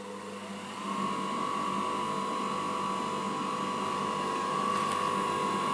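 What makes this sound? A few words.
lens edger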